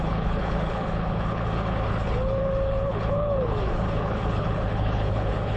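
Motorcycle engine running steadily under way, with wind rush over it. About midway there is a brief wavering tone that rises, then falls.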